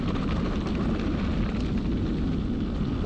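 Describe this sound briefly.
Wind rumbling across the action camera's microphone during a fast descent on a Commencal Supreme DH downhill mountain bike. Tyres crunch over dirt and loose gravel, and the bike rattles with frequent knocks as it goes over bumps.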